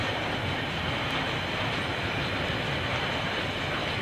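KiwiRail freight train's container wagons rolling past, a steady low rumble of wheels on the rails.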